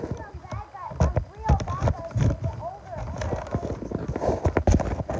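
Knocks and rubbing from a phone being handled and swung close to its microphone, with a child's voice making wordless sliding sounds in the middle of the stretch.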